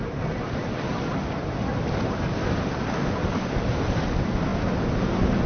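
Wind buffeting the microphone over the steady rush of choppy water and boat wake, with motor yachts running past.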